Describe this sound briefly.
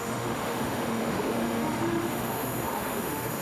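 Tokaido Shinkansen Series 700 bullet train rolling slowly along the platform and coming to a stop, a steady loud rumble and hiss of the train.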